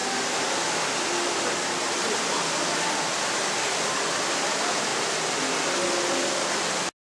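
Steady rushing noise filling the room, with faint voices and tones beneath it. It drops out completely for a split second twice, right at the start and near the end.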